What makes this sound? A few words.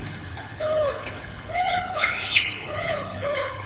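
monkey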